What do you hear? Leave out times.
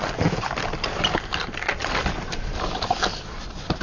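Rustling and crinkling of craft supplies being rummaged through.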